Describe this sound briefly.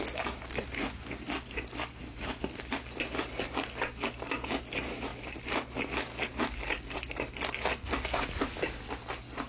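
Close-miked eating.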